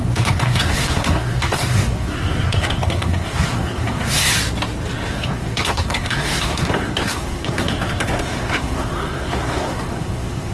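Typing on a computer keyboard: an irregular run of key clicks with a brief hiss around the middle. The keystrokes stop about a second before the end.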